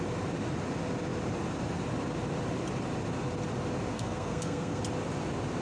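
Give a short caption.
Steady roar of a jet airliner cabin in flight, even throughout, with a faint constant tone running under it.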